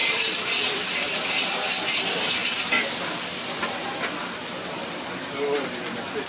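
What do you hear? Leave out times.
Mee goreng noodles sizzling in a hot wok as they are stirred and tossed with a metal ladle.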